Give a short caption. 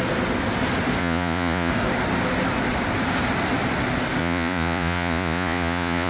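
Montreal Metro MR-73 rubber-tyred metro train running on the station tracks: a steady, even rumble.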